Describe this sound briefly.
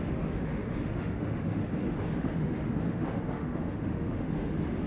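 Double-stack intermodal freight train's well cars rolling past: a steady rumble of steel wheels on rail, with a few faint clicks.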